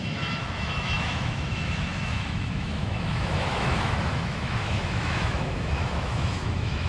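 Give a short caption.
Airplane engines at take-off power.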